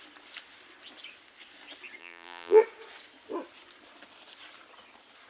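An animal barking twice, two short sharp calls close together about two and a half seconds in, the first the louder, over faint bird chirps.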